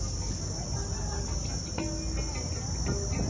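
A steady high-pitched insect chorus chirring without a break, over a low background rumble, with a couple of faint knocks about one and a half and two and a half seconds in.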